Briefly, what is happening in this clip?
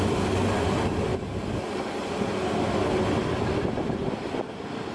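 SA136 diesel multiple unit pulling out of the station: its diesel engine hums under power over wheel-on-rail running noise.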